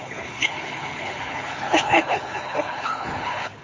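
A video clip playing through a phone speaker: steady background noise with a short burst of speech about two seconds in, the noise cutting off suddenly near the end.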